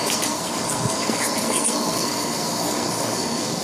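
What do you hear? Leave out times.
A steady chorus of insects, crickets or similar, chirring in the background.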